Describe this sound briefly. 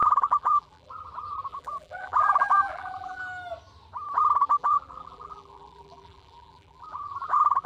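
Local zebra dove (perkutut) singing.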